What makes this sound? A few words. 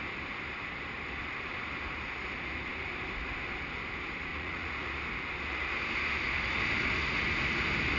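wind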